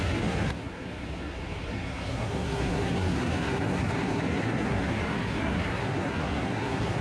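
Surf washing onto a sandy beach, a steady rush of breaking waves. The sound drops abruptly under a second in, then slowly builds again.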